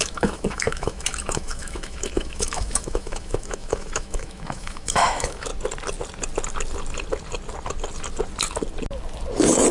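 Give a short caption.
Close-miked eating of shellfish meat from a spicy clam stew: wet chewing and biting with many small mouth clicks.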